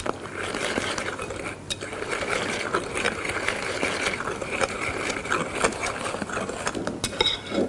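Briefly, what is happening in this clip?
A metal whisk stirring a runny semolina and chia-seed batter in a glass saucepan: a steady soft swishing with scattered light clicks of metal against glass.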